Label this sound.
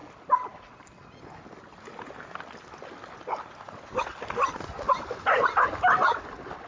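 dog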